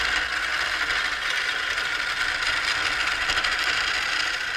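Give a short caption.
A carbide turning tool cutting a spinning wooden spindle on a Craftsman wood lathe.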